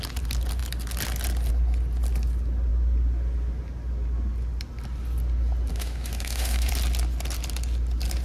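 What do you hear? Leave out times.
Plastic packet of apple slices crinkling as it is handled and squeezed in the hand, in repeated bursts, with a steady low hum underneath.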